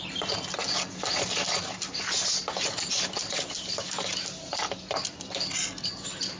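Steel spoon stirring a thick lentil paste in a stainless steel bowl: irregular clinks and scrapes of the spoon on the metal, several a second, thinning out near the end.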